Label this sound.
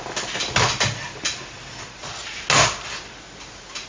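heat gun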